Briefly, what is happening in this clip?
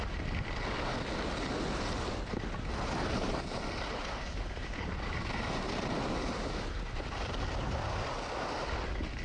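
Blizzard skis carving on hard-packed groomed snow, their edges scraping through each turn, under wind rushing over the camera microphone.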